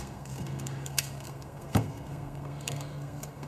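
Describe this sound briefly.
Scattered small clicks and scrapes of a thin pry tool and fingers working cracked iPad 2 digitizer glass and its adhesive tape off the frame, over a steady low hum.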